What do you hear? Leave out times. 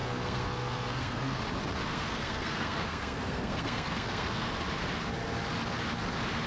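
Onboard sound of a 750 Formula open-cockpit race car at racing speed: loud wind rush with the engine note running underneath.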